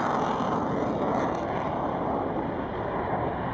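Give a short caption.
Saab J35J Draken's Volvo RM6C afterburning turbojet at full power on takeoff and climb-out.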